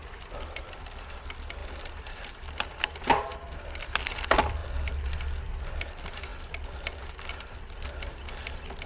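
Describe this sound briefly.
A cyclocross bicycle riding over the course, heard as a low wind rumble on the microphone with scattered clicks and rattles.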